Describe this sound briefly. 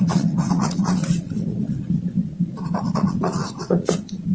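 Ballpoint pen writing on paper on a clipboard: a run of short, irregular scratchy strokes, faint, over a steady low hum.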